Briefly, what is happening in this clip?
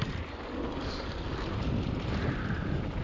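Wind buffeting the microphone over the steady rolling and rattling noise of a mountain bike riding down a dirt trail.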